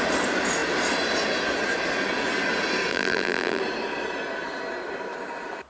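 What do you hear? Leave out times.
Empty steel hopper cars of a freight train rolling past: a steady rumble of wheels on rail with thin wheel squeal and rapid clicking over the rail joints.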